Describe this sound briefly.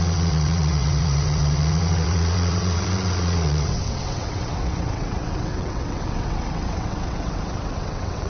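BMW 320d four-cylinder turbodiesel idling.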